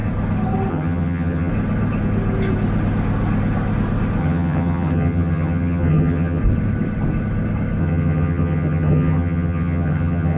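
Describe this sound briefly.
Narrowboat's diesel engine running steadily at cruising speed, a low even drone.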